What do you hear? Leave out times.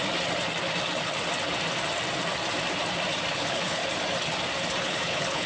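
Ground meat cooking in sauce in a wok, a steady sizzling hiss with a faint steady hum beneath it.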